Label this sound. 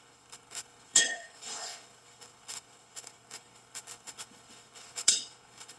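cheese cutter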